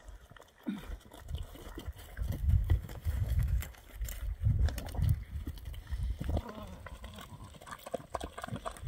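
Nanny goat making a series of low, soft calls to her newborn kid, with light clicks and scuffs on the stony ground.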